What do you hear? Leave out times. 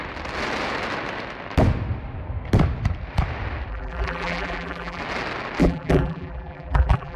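Aerial fireworks display.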